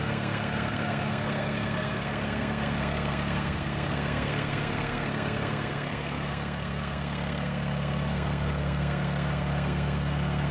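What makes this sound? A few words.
portable generator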